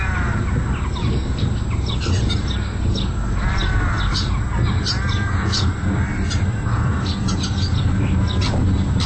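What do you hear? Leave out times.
Garden birds singing and calling, with many short chirps and call notes, over a steady low background hum.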